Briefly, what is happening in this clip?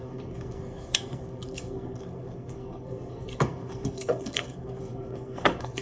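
Someone eating at close range: chewing with scattered small clicks and taps, over a steady low hum.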